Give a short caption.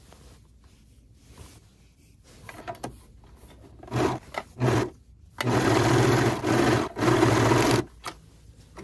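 Serger (overlocker) stitching a fabric seam in stops and starts.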